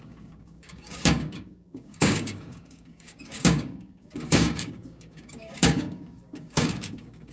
Sound effects > Objects / House appliances
DOORCab-Samsung Galaxy Smartphone, CU Metal Mailbox, Open, Close 02 Nicholas Judy TDC
A metal mailbox opening and closing. Recorded at Lowe's.
foley, metal, mailbox, Phone-recording, open, close